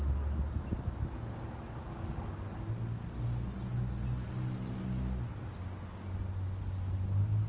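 Cars, including a pickup truck, driving through a street intersection, with a low engine hum from the passing vehicles.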